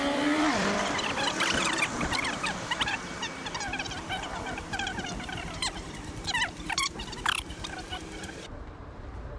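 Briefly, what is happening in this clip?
Busy outdoor street ambience while walking.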